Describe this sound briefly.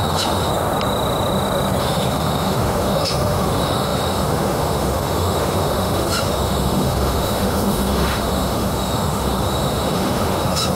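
Outdoor ambience.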